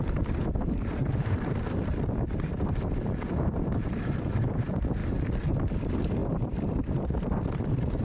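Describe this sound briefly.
Wind buffeting the action camera's microphone over a loud, steady rumble and rattle of mountain bike tyres rolling over a loose gravel and stone track.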